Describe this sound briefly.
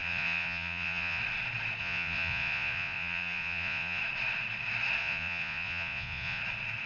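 A car driving steadily along a mountain road.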